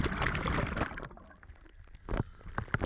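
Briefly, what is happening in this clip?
Scuba diver breathing underwater through a regulator.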